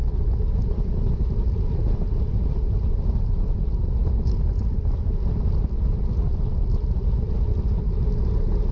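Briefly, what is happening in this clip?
Steady wind rush and rumble on a bike-mounted action camera's microphone as a road bike races along at about 28 mph, with faint ticks now and then.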